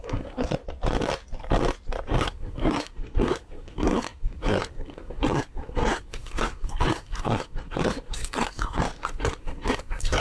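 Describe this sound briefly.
Hard, green-coloured frozen ice being bitten and chewed, picked up close by a clip-on microphone.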